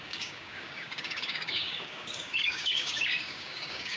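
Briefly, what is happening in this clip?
A crowd of budgerigars chattering and chirping, with many rapid overlapping high chirps.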